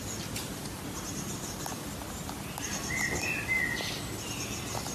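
Birds chirping and trilling outdoors over a steady low background rumble, with a few short falling whistled notes about three seconds in and a couple of faint clicks.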